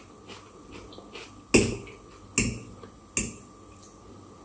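A metal fork clicking against a plate three times, sharp and evenly spaced, while picking up pieces of fried potato, with a few fainter ticks before.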